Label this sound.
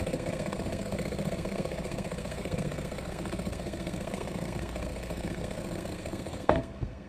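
sewing machine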